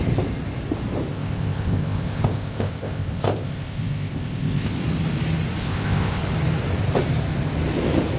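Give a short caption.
RV rooftop air conditioner with its shroud off, compressor and fan running with a steady low hum on a single inverter generator, now that a hard start capacitor is fitted. A few short clicks and knocks come over it.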